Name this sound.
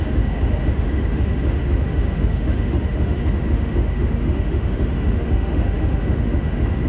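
diesel locomotive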